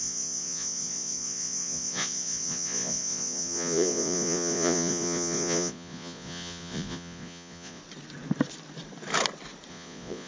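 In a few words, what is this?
insects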